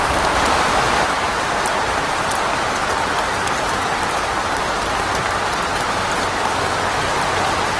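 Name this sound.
rain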